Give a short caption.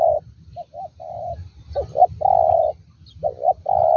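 Male spotted dove cooing.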